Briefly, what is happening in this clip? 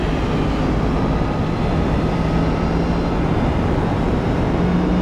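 Motorcycle riding at road speed: a steady rush of wind over the microphone with the engine's note underneath, rising and falling a little as the throttle changes.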